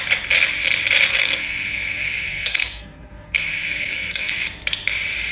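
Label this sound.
walkie-talkie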